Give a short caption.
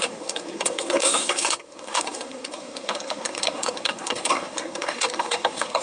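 Small metal clicks and clinks of screws, hardware and a tool against a white metal desk frame being assembled by hand, scattered irregularly.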